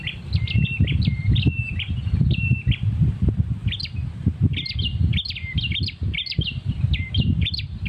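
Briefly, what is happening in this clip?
Red-headed prenjak (tailorbird) calling.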